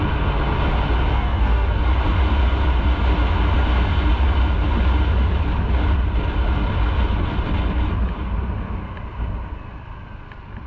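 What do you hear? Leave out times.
Motorcycle being ridden, engine running under way.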